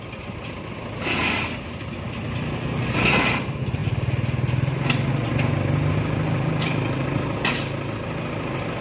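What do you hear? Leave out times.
Lifting gear of an old tow truck being worked by hand.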